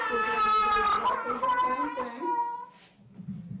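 Infant crying hard as a nasopharyngeal swab is inserted into the nose: one long, loud wail over the first two seconds or so, then dying down near the end.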